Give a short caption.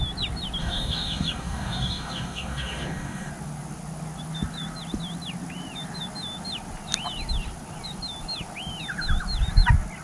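Wild birds calling.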